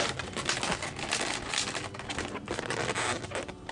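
Inflated latex modelling balloons being handled and twisted, rubbing and squeaking against each other and against the hands in a rapid, irregular run of squeaks and scrapes.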